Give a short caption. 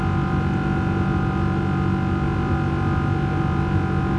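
Cabin noise of a Boeing 777-300 climbing after takeoff, heard at a window seat beside the engine: a steady turbofan drone and rushing air with several constant tones held over it.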